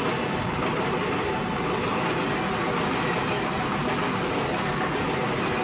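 Passenger coaches of an Indian Railways express train passing close by at speed: a loud, steady rumble of wheels running on the rails.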